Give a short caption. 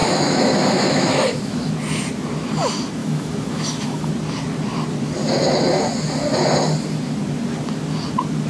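Sleeping baby's faint, noisy breathing.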